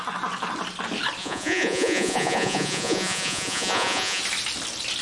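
A man yelling without clear words over a loud, steady rushing noise. The yell is strongest about one and a half to two and a half seconds in.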